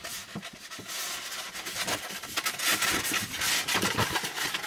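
Paper rustling and crinkling as a large printed paper book cover is handled and unfolded, starting softly and getting busier after about a second.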